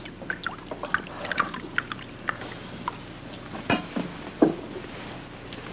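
Champagne poured from a bottle into a glass, with a run of small ticks and splashes. Two louder knocks come about three and a half and four and a half seconds in.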